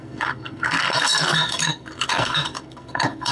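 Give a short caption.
Ice cubes dropped into a bowl around a glass sake bottle, clinking and rattling against the glass.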